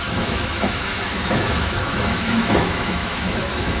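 Peppercorn A1 Pacific steam locomotive 60163 Tornado hissing heavily as it lets off steam. A few brief louder pulses stand out from the steady hiss.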